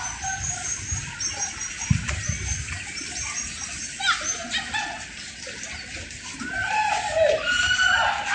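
Small birds chirping in short repeated high notes, over lower whining animal calls.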